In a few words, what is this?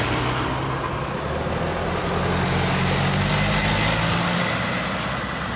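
vehicle engine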